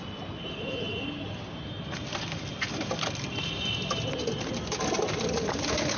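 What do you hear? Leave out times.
Domestic pigeons cooing in a loft.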